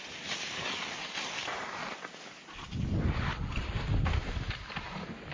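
Skis hissing through powder snow. About two and a half seconds in, wind starts buffeting the microphone with a heavy low rumble.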